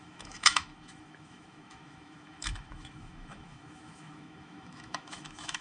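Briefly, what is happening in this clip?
Light clicks and taps of screws and the clock mechanism being handled against a hollow plastic Kit-Cat clock case.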